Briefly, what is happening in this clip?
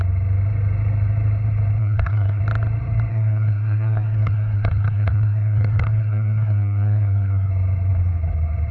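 Suzuki Quadrunner LT300 ATV engine running under way, a steady low drone that drops and rises in pitch a few times as the throttle changes. Scattered sharp clicks and rattles come through at intervals.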